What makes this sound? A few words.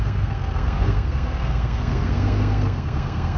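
diesel engine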